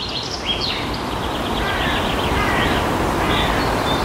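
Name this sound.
bird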